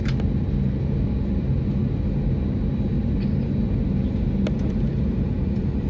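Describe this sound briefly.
Steady low rumble inside an Airbus A320's cabin as it taxis, with the engines running at an even, low power and a few faint clicks.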